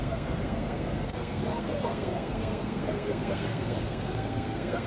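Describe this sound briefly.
Airport apron ambience: indistinct chatter from a crowd over steady engine noise.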